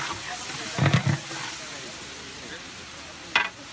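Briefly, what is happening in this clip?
Long-handled metal scoop stirring a huge aluminium pot of boiling palav: scraping and sloshing through the rice and liquid, with sharp clinks of the scoop against the pot several times, over an irregular low rumbling.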